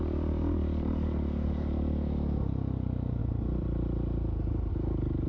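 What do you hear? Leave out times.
Trail motorcycle engine running as the bike is ridden, heard from on board.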